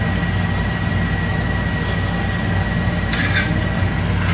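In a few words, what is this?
hole punch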